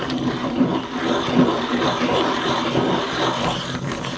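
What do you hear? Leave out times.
Pencil sharpener grinding a brand-new warm grey 6 coloured pencil to a sharp point.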